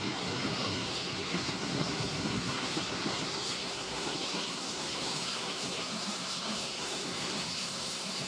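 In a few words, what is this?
steam train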